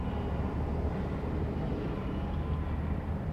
Dunkerque Port Socarenam - DK Port Socarenam
Repair dock at Dunkerque harbour on Christmas eve 2008. Zoom H2.
16 April 2009, 00:48